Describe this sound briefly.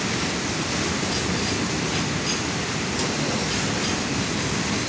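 Loaded freight train of BCNA covered wagons rolling past: a steady rumble with wheels clattering over the rail joints.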